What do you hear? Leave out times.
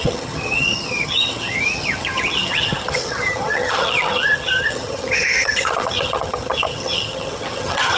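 White-rumped shama singing: a varied string of short whistled phrases, sliding notes and chirps.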